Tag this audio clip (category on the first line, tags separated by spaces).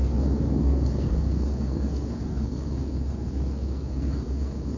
Sound effects > Natural elements and explosions
background thunder ambience overlay distant crickets rumble Phone-recording